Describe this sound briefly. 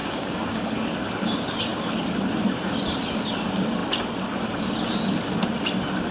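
Small songbirds chirping and twittering in short, high calls over a steady low background noise.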